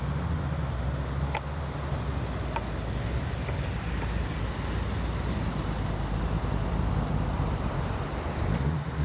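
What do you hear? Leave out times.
Muscle car engines idling in a steady low rumble, with an uneven lope that rises and falls.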